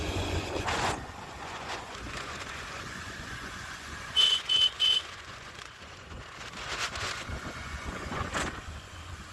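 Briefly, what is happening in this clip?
Honda Activa scooter running steadily on the move, a low steady hum under road noise.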